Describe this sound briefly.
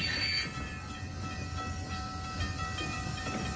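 Freight train cars rolling past, the wheels clicking over rail joints with a steady high squeal.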